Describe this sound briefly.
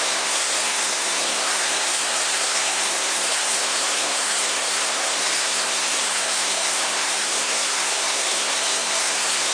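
Waterfall pouring down a tall rock face and splashing onto rocks: a steady, even rush of falling water, mostly high-pitched.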